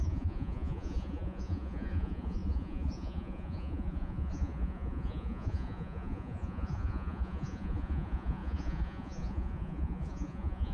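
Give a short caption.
Small birds chirping, a long run of short high chirps over a steady low background rumble.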